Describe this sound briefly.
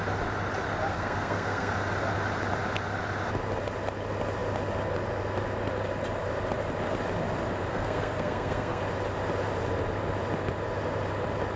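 Steady vehicle cabin noise with the engine running, a constant low hum under an even rushing noise, heard from inside the vehicle.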